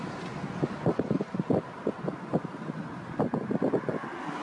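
Steady noise of a car on the road, broken by two clusters of short, sharp knocks and clatters, one about a second in and another past three seconds.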